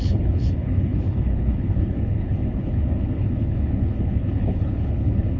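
Cabin noise of a car driving slowly: a steady low rumble of engine and tyres on the road, with a few short high hisses near the start.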